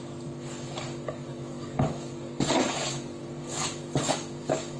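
Metal fork clicking and scraping against an orange plastic mixing bowl as vareniki dough is stirred: scattered light clicks, the first about two seconds in and several more after the midpoint, over a steady low hum.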